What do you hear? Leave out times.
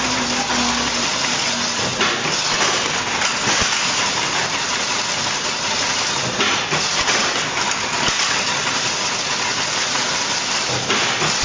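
Automatic chain-link fence weaving machine running. Its noise is steady and mostly high-pitched.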